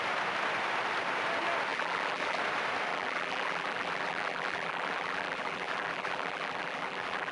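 Large arena crowd applauding, a dense, steady clapping.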